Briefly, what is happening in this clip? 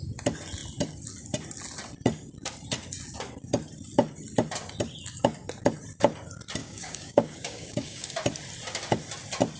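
A hand-held hooked blade chopping repeatedly into a wooden handle fitted on a blade's tang, trimming it to shape.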